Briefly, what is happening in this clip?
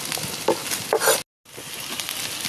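Cleaver chopping fresh coriander on a wooden cutting board.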